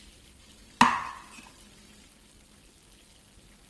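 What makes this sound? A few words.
frying sizzle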